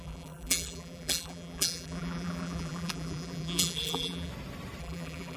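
Low, steady hum of a car engine idling, with a few sharp clicks from wire connectors being handled and pushed together.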